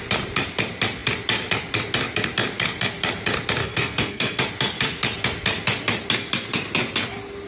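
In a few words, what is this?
arc welder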